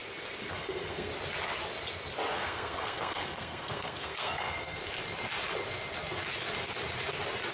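People moving through a derelict building: shuffling footsteps and handling noise, with a sharp knock about two and a half seconds in and another a little after four seconds. A faint, high, steady squeal runs through the second half.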